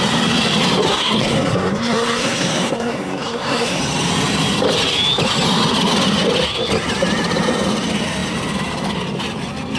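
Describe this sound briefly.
Radio-controlled monster trucks racing on dirt: electric motors whining, rising and falling in pitch as the throttle is worked, over tyre noise. Several sharp knocks come through the race, from the trucks landing off jumps and hitting obstacles.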